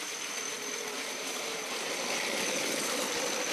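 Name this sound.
toy train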